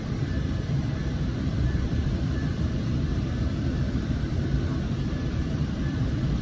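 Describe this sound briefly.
Steady low rumble of a Coaster commuter train rolling out of the station, heard from inside the passenger car.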